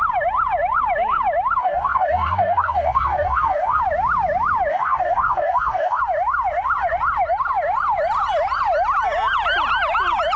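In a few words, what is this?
siren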